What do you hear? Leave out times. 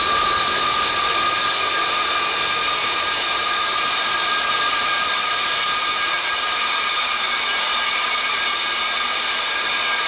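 The KC-135A's Pratt & Whitney J57 turbojet engines running steadily on a ground maintenance run.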